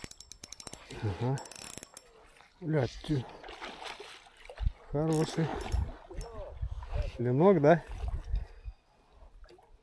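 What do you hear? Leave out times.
Spinning reel cranked against a hooked fish.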